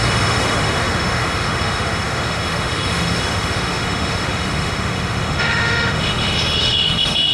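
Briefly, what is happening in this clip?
Street traffic.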